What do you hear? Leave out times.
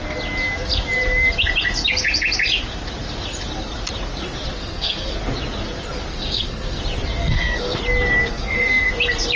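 Several wild birds singing at once in spring.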